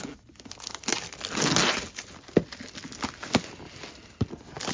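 A power supply's cardboard retail box and its packaging being opened by hand: crinkling, scraping and tearing, loudest about a second in, followed by a few sharp taps and clicks.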